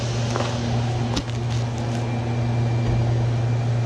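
A steady low machine hum with a few faint level tones above it, and a single sharp click about one and a half seconds in.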